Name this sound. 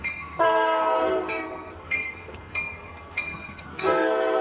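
freight train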